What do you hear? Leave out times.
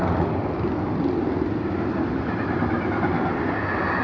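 Intermodal freight train of pocket wagons carrying road semi-trailers passing at speed.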